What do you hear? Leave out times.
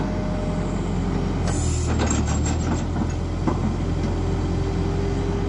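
XCMG XE140 crawler excavator's diesel engine running steadily while the machine is driven onto a flatbed trailer, with a few sharp metallic clanks.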